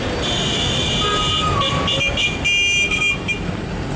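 Vehicle horn honking: one long high-pitched toot, then a few short ones, over a steady low rumble of engines and traffic.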